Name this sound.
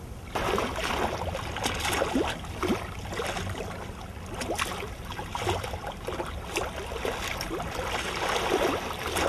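waves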